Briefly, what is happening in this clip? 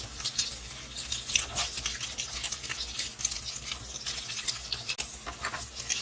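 Egg foo young omelettes frying in hot oil in a wok, a steady sizzle and crackle of spattering oil. A plastic spatula scrapes and taps against the pan now and then.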